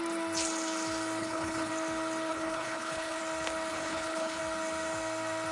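High-pressure drain-cleaning washer running with a steady hum as its water jet sprays into a sewage-filled drain basin. The hum's pitch jumps and then settles lower right at the start as the jet opens, then holds steady over the hiss and splash of the water.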